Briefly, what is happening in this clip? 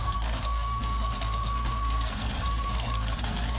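Twin Mercury Racing 525 EFI big-block V8 sterndrive engines idling steadily, heard up close from the open engine bay.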